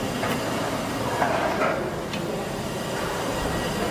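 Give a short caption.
A Ryhope steam beam engine running, its valve gear clacking with irregular sharp knocks over the steady noise of the working engine.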